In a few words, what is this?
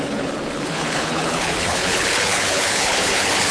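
motorcycle engine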